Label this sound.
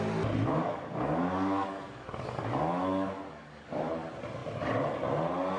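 moped engine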